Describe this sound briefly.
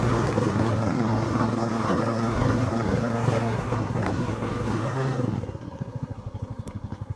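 Honda quad bike's engine running steadily as it is ridden over rough ground.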